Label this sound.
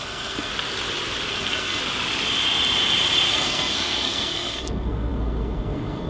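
car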